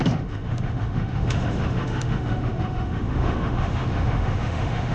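Boat motor idling steadily, with a few sharp clicks over it.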